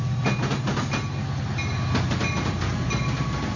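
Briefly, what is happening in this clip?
Union Pacific diesel locomotives rumble as they approach and pass.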